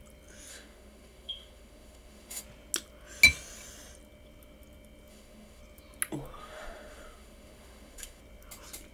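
Metal spoon clinking against a glass bowl of seafood-boil sauce: scattered light clicks, with one sharp, ringing clink about three and a half seconds in.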